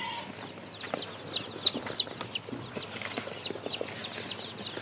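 A box of young Sonali chicks peeping together: a constant stream of short, high, falling cheeps, several a second, overlapping one another.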